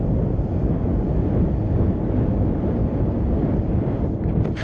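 Wind buffeting the microphone over the rumble of small pennyboard wheels rolling fast down steep asphalt. Near the end a brief, harsher rasp cuts in.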